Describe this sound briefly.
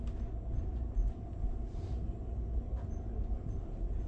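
Interior of an Amtrak Superliner passenger car rolling along the track: a steady low rumble from the wheels on the rails, with a constant hum and scattered clicks and rattles.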